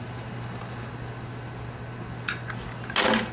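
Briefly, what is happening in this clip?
A small metal lighter clicking and being struck.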